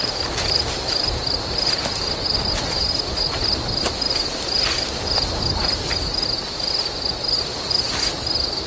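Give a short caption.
Crickets chirping steadily in a faint night ambience, a fast, even pulsing trill, with scattered soft rustles and clicks of people walking through tall grass.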